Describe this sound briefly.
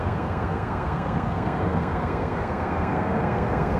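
Steady low rumbling background noise with no distinct events.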